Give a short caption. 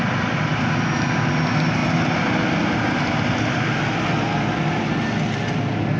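Self-propelled forage harvester and a tractor running steadily together while chopping maize into a silage trailer, a continuous engine and chopper drone.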